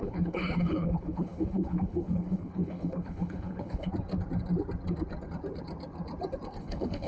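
Small boat's outboard motor running slowly, a steady low hum with an uneven pulse.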